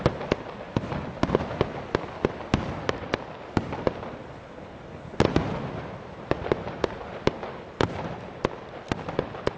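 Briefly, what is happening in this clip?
Fireworks display: aerial shells bursting one after another in a dense, unbroken barrage of sharp bangs over constant crackling.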